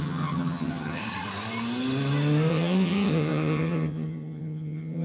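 Rally car at full throttle on a special stage, its engine revving up steeply, dropping sharply at a gear change a little over halfway, then pulling again, with tyre noise from the car sliding.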